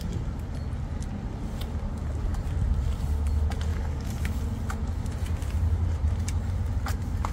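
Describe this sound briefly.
Scattered footsteps and small clicks and rattles over a steady low rumble.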